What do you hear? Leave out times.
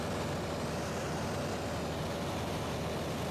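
Steady cabin noise of a light aircraft in flight: engine drone and rushing air with one constant tone over it.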